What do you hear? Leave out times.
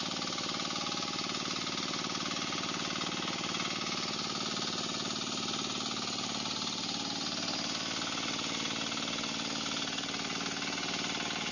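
Small single-cylinder engine of a float-type 'turtle' hand tractor running steadily at a constant speed, driving the tiller through flooded paddy mud.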